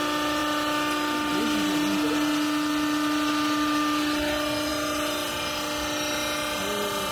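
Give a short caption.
Hydraulic power unit of a vertical used-clothes baler running with a steady hum.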